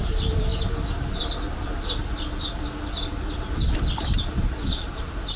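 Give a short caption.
Birds chirping and calling in park trees: many short high chirps throughout.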